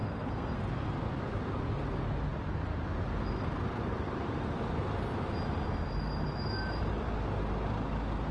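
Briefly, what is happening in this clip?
Alexander Dennis Dart SLF single-deck diesel bus pulling away amid street traffic.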